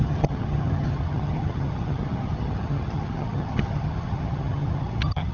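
Steady outdoor background rumble picked up by a camcorder microphone on an open field, with a few short sharp knocks.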